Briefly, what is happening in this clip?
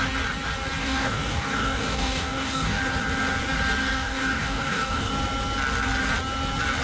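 Dremel Stylo rotary tool running with a carbide bit, a steady high motor whine with bouts of rasping hiss as the bit cuts into the polymer of a Glock frame to recess a stippling border.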